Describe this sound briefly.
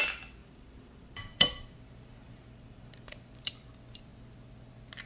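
Eggs being cracked on the rim of a ceramic mixing bowl: a series of sharp taps and clicks of shell on crockery.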